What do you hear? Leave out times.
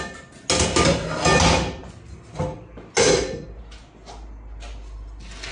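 Household objects being handled.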